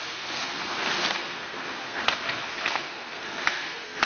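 Ice hockey play on a rink: skate blades scraping the ice over a steady arena din, with about four sharp clacks of sticks and puck in the second half.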